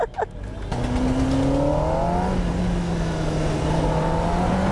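Kawasaki ZX-10R superbike's inline-four engine under way. Its pitch rises for about a second and a half as it accelerates, then it holds a steady note.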